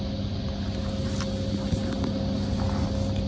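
Steady low hum with two constant tones and a few faint light clicks: the background of a large hangar hall.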